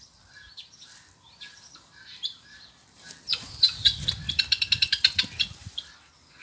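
Sheep's fleece being torn off by hand: a quick run of crisp crackling tears starting about three and a half seconds in and lasting about two seconds, over muffled rustling as the sheep shifts.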